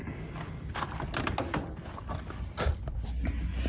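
Handling noises: a scattered run of light clicks and knocks, with a low steady hum coming in near the end.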